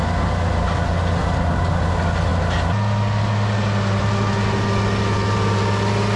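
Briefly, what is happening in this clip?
Oliver 1650 tractor engine running steadily under load while pulling a wheel rake through corn stalks.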